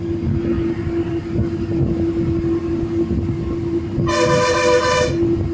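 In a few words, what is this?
bus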